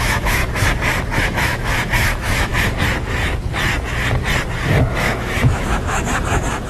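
3M abrasive pad scrubbed quickly back and forth against the felt lining inside a truck door's window channel: a faint, even rasping of about four strokes a second. The felt is being roughed up so the in-channel vent visor will seat properly.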